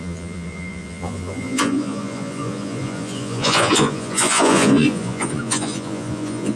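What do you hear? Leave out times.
Crawler excavator's diesel engine running under load, its note dipping and rising again as the machine works.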